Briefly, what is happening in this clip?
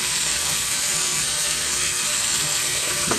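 Bathroom sink tap running steadily.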